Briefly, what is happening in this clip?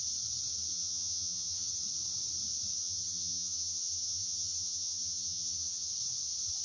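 Loud chorus of Brood X periodical cicadas: a steady, high-pitched, unbroken drone from many insects calling at once in the treetops.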